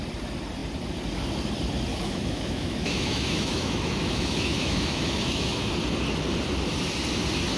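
Wind buffeting the microphone over the steady rushing of river water, a continuous noise with no distinct splashes or knocks; the hiss turns brighter about two and a half seconds in.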